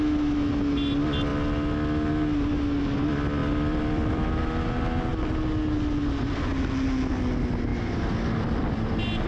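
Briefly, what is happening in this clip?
Yamaha MT-15's 155 cc single-cylinder engine running under way, heard from the rider's position. Its pitch rises and falls repeatedly as the throttle opens and closes, over a steady rush of wind.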